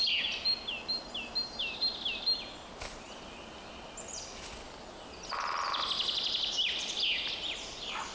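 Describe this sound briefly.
Woodland birdsong: a songbird repeats a series of short falling chirps.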